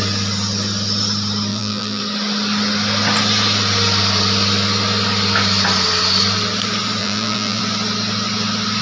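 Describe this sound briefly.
Hitachi hydraulic excavator's diesel engine running steadily while working, its note stepping down and back up a few times as the machine moves.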